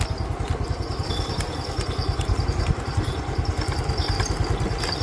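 Motorbike engine running at low throttle while riding slowly along a rough dirt road: a steady low putter with a few light rattles.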